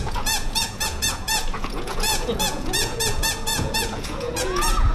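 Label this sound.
squeaky toy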